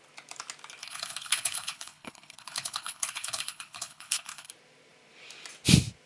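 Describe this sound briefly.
Typing on a computer keyboard in two quick runs of keystrokes.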